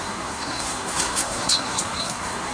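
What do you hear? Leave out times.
Weimaraner puppies' claws clicking a few times on concrete, over a steady outdoor hiss.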